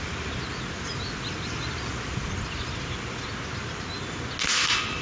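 Gamo Hunter 220 .177 breakbarrel spring-piston air rifle fired once: a single sharp crack about four and a half seconds in, after a few seconds of quiet.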